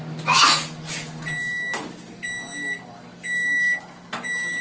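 Microwave oven finishing its cycle: its low running hum cuts off about a second in, then it beeps four times, about once a second, to signal it is done. A short loud noise comes just before the hum stops.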